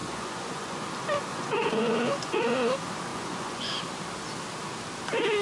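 Domestic tabby cat chattering at birds: short, soft, chirping calls, two in quick succession about one and a half seconds in and a longer one near the end. It is the excited chatter a cat makes while watching birds it cannot reach.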